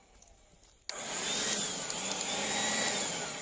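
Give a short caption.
Battery-powered leaf blower running at full speed, a rush of air with a steady high whine.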